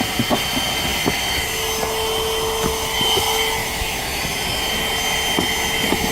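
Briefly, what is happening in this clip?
Agaro CV1079 12 V car vacuum cleaner running steadily: an even motor whir with a faint held whine. Occasional small clicks come as the hose nozzle works over a sandy rubber floor mat.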